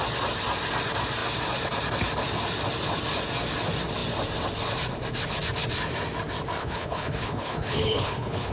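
Chamois cloth rubbed in tiny circles over compressed charcoal on drawing paper: a faint, continuous scratchy rubbing made of rapid short strokes, working the charcoal into the paper to blend a dark background.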